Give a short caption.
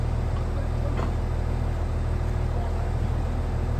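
Hyundai R360LC-7A excavator's Cummins QSM11 diesel engine idling steadily. A few sharp knocks of boots on the machine's steel come as a man climbs down.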